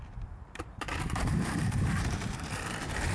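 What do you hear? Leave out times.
Skateboard wheels rolling on rough asphalt with a steady rumble, broken by several sharp clacks of the board's deck and tail hitting the pavement.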